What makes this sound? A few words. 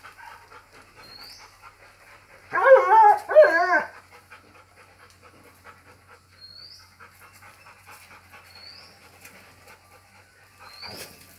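dog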